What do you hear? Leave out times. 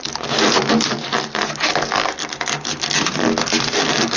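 Hands working an inflated latex balloon's neck into a plastic balloon-stick cup close to the microphone: irregular rubbing, rustling and small clicks of latex on plastic.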